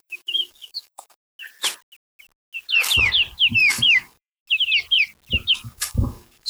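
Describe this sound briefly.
Young chickens cheeping softly as they feed, many short high chirps that slide downward, scattered throughout.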